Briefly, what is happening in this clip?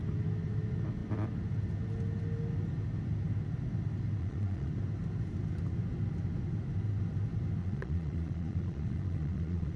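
Steady cabin noise inside a Boeing 777-300 airliner on descent: a deep, even rumble of engines and airflow heard at a window seat.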